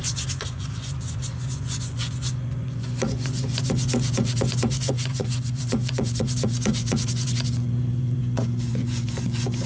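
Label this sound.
scrub brush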